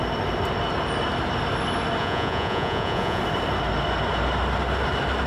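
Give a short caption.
Freightliner Class 66 diesel locomotive approaching slowly at the head of a container train: a steady low engine rumble that grows slightly louder as it nears.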